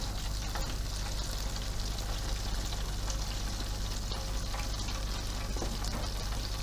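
Battered pineapple rings sizzling steadily in the hot oil of an electric deep fryer.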